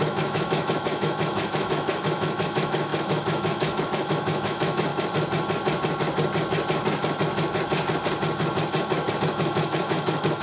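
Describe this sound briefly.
CNY E900 computerized embroidery machine stitching a design: a rapid, even run of needle strokes over a steady motor tone.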